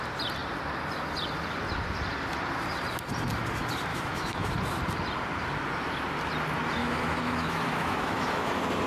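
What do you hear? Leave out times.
Road traffic heard from the roadside.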